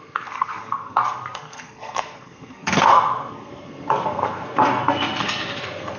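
A measuring spoon clinking and knocking against a steel sieve and bowl while baking soda is spooned in: about six separate knocks, the loudest about two and a half seconds in, with a short ring.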